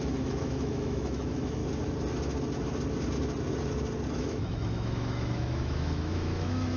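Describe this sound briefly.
Super Late Model race car's V8 engine heard from inside the car.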